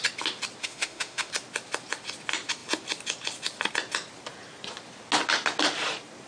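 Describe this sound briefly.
Scissors snipping paper: a few separate snips.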